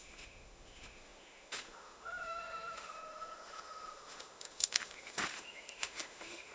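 A rooster crows once, a held call of about two seconds, while a ratchet tie-down strap clicks and rattles as it is worked loose.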